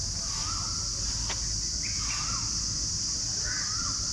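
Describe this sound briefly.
Steady high-pitched drone of insects.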